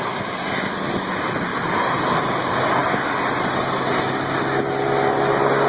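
Wind rushing over the microphone, with tyre and road noise, while riding a road bike at speed on asphalt. A low steady motor-vehicle hum joins about one and a half seconds in and grows a little louder toward the end.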